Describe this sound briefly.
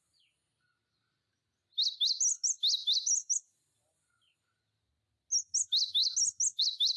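A cinereous tit singing.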